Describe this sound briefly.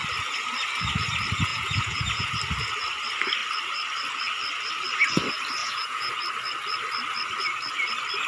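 A steady chorus of frogs calling.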